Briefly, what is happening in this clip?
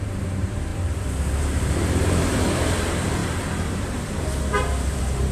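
Road traffic close by: a car passing.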